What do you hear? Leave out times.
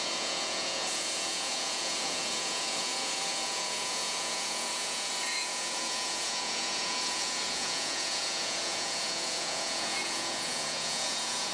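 A machine running steadily: a continuous hiss with a steady whine through it, unchanged throughout.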